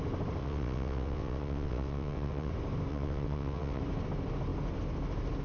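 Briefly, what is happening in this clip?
Helicopter's engine and rotor running: a loud, even drone with a steady low hum.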